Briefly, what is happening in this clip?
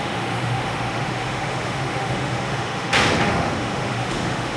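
Steady hum of a sports hall's ventilation.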